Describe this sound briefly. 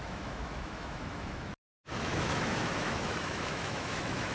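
Ocean surf washing onto a beach.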